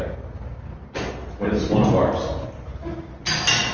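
Metal ammo can's latched lid being snapped open, with one sharp metallic clack about three and a half seconds in.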